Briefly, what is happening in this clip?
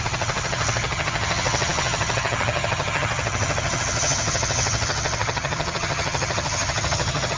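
Light twin-engine propeller aeroplane running at steady high power on the runway, a deep even engine-and-propeller drone.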